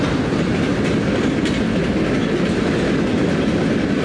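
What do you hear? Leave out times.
Norfolk Southern freight train cars rolling past at close range: steady, loud noise of steel wheels running on the rails as car after car goes by.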